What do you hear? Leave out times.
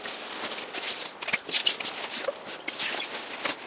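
Rustling of a Crua Cocoon insulated tent's quilted fabric as the partly inflated tent is handled and lifted upright, in an irregular run of scrapes and crinkles.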